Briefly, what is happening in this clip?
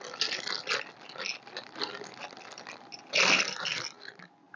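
Loose buttons clicking and rattling as a hand stirs through a box of them.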